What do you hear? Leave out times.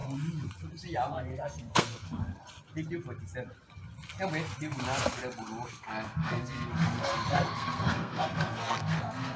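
People talking indistinctly in the background.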